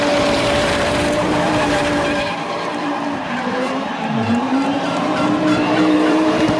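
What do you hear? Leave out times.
A rally car's engine held at high revs while it spins its tyres in smoke, with tyre squeal. The revs dip briefly and climb back several times.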